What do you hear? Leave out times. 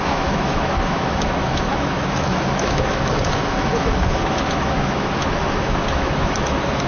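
Irregular clicks of a computer mouse and keyboard, scattered throughout, over a steady low hum.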